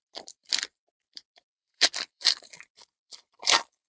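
Foil wrapper of a 2022 Panini Absolute football card pack crinkling and tearing as it is ripped open by hand, in a string of short crackly bursts, the loudest near the end.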